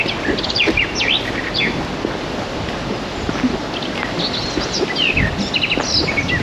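Songbirds singing in short, quick chirping phrases, in one spell at the start and another from about four and a half seconds in, over soft footsteps on a dirt path.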